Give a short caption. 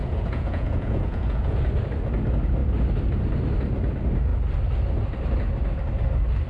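R142/R142A subway train running past on the rails: a heavy, continuous rumble with wheel clickety-clack.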